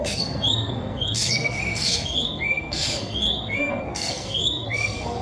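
Songbird calling over and over: short clear whistled notes that step down in pitch, about three to a phrase, with short scratchy notes between them.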